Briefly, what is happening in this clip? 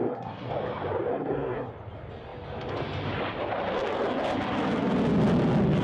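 Single-engine jet of a USAF F-16 Fighting Falcon flying display manoeuvres, a loud continuous jet noise with wavering tones.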